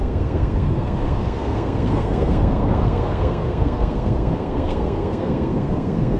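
Sea surf breaking and washing against a rock ledge, a steady rushing with wind buffeting the microphone.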